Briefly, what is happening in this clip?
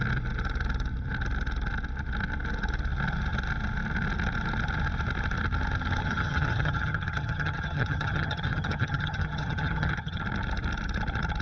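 Dirt-track race car's engine running hard at racing speed, heard from inside the cockpit, a loud steady drone whose pitch rises and falls slightly.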